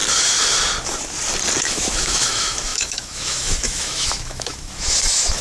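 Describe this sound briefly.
Camping gear being unpacked by hand.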